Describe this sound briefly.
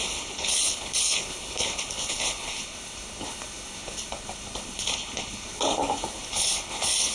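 Rustling and scraping of wet split pine-root strands being pulled through the coils of a hand-sewn basket, with scattered sharp crackles.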